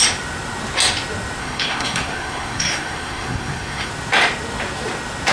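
Sparse, irregular metallic clicks and ticks, about seven in all with the strongest about four seconds in, from a 5 mm Allen key working the bicycle seat-post clamp bolts loose and the saddle being worked free of the clamp.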